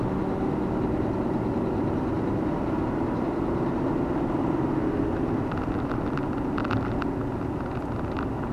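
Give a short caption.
A car driving along a rough mountain road, heard from inside the cabin: steady engine and tyre noise.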